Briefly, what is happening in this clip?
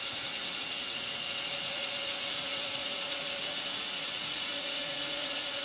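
Countertop blender running, grinding tea leaves into sesame oil to make a tea oil.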